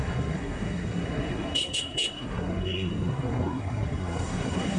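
Steady street traffic hum with three quick, high-pitched vehicle horn toots about two seconds in and a fainter toot a second later.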